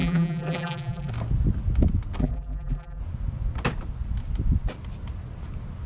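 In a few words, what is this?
ratchet wrench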